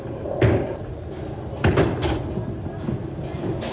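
Bowling ball rolling down a lane with a steady rumble. A heavy thud comes about half a second in, and a cluster of sharp clacks near the middle.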